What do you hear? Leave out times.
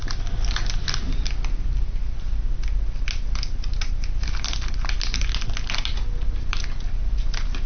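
Foil wrapper of a Pokémon Shining Fates booster pack crinkling and tearing as the pack is opened by hand, in irregular crackles throughout.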